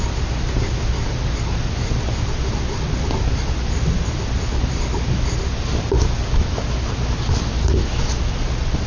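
Pencil scratching lightly on drawing paper in short sketching strokes, with a few soft knocks in the last few seconds.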